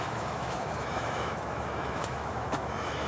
footbridge, Hoo Peninsula, Kent, UK - Leaving Strood via Higham
Walking across planted fields and over the bridge, on to a bridleway parallel to the road on the other side. Note how an earth bank provides significant attenuation to traffic noise as the bridleway inclines downwards relative to the road.